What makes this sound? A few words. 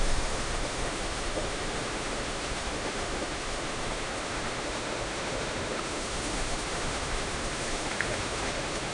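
ambience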